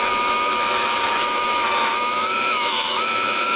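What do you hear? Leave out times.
Small electric motors of 1/14-scale RC construction machines whining, the pitch stepping up and down as the throttle changes, with a few sharp clicks.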